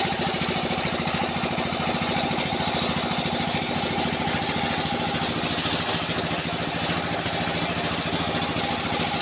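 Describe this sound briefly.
Small wooden fishing boat's engine running steadily underway, an even mechanical drone with no change in speed.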